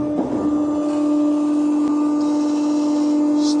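Hydraulic power unit of an RMT R-Smart plate roll running with a steady hum as a side roll is driven up to pre-bend the sheet. A soft hiss joins about halfway through, with a brief sharper hiss near the end.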